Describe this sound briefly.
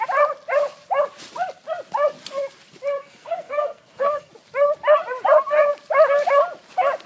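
Several beagles baying as they run a rabbit's track.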